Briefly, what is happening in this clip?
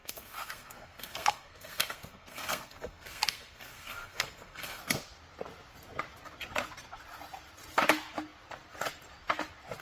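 Dry sticks and branches knocking and snapping as they are dropped and gathered into a pile, in many short sharp cracks.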